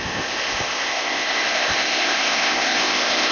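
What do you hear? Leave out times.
Steady hiss of a Stratasys Dimension BST 768 3D printer's fans running while the machine idles.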